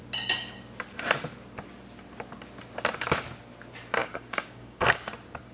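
A knife and vegetable pieces knocking and clinking against a stainless steel mixing bowl, a scattered handful of taps over several seconds. The first knock leaves the bowl ringing briefly.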